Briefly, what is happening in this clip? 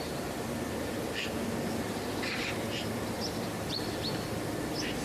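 Small birds chirping: short, high, scattered calls.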